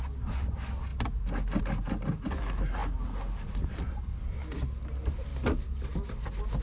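Microfiber cloth rubbing and wiping over a dusty plastic van dashboard and steering wheel cover, with many short scrapes and clicks throughout.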